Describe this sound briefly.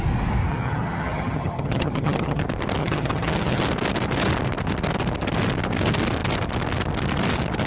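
Steady road and engine noise of a car driving at motorway speed, heard from inside.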